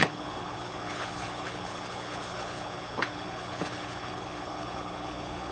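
A steady low hum, with a light knock just after the start as a circuit board is set down on the bench, and two faint ticks a few seconds later.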